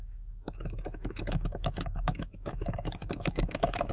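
Typing on a computer keyboard: a quick, uneven run of key clicks that starts a little under a second in.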